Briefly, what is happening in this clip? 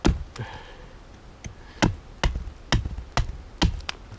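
An axe repeatedly striking the top of a wooden wedge to drive it into a log and split it. Dozens of sharp wooden knocks, often in quick pairs.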